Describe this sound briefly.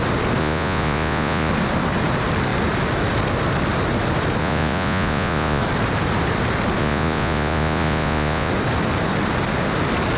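Cessna Turbo Centurion in flight: its turbocharged six-cylinder engine and propeller running steadily, blended with a constant rush of wind, with no change in pitch or level.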